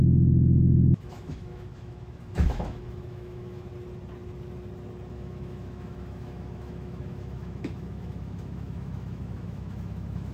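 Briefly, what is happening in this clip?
Chevy Trailblazer EXT exhaust running loud with a steady low rumble, its muffler one the owner suspects is holed and no longer attached.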